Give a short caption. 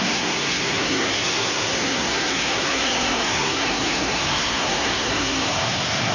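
Garden tractor engine running at high revs while pulling a weight-transfer sled, loud and steady.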